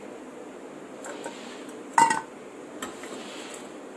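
A steel ladle clinks once against a stainless steel pot about two seconds in, with a brief metallic ring. A few faint scrapes and taps come before and after it, over a steady low background noise.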